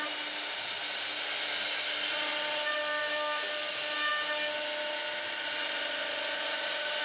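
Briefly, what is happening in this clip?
CNC router spindle whining steadily as its bit carves a relief pattern into a wooden panel, with the rasp of the cutter in the wood rising and falling as the head moves.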